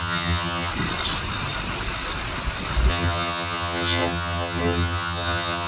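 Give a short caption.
Wind buffeting the microphone and the tyres rumbling on the cycle track as a bicycle rides along.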